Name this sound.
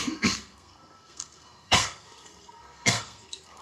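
cough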